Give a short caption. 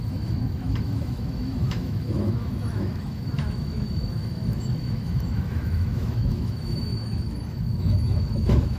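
Inside a Vienna tram as it pulls away and runs along the track.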